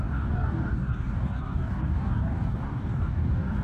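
Low, uneven rumble of wind on the microphone in an open field, with faint distant calls scattered through it.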